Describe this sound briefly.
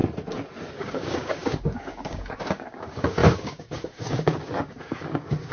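Cardboard box and packaging being handled by hand: irregular rustling, scraping and light knocks.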